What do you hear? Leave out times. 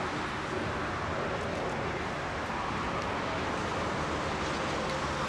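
Airliner jet engine noise, loud and steady.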